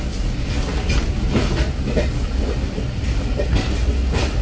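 Passenger train carriage running slowly, a steady low rumble with a few scattered clicks and knocks from the wheels on the track.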